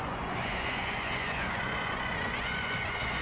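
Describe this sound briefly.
Cordless caulking gun's electric motor whining as it drives a bead of urethane onto the replacement quarter glass. The whine starts suddenly, dips and rises in pitch a couple of times, holds steady.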